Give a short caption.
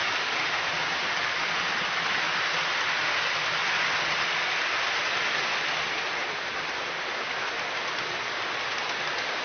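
Märklin HO-scale model trains rolling around the layout: a steady rushing hiss of wheels on the track, easing off for a while and swelling again as the trains come nearer.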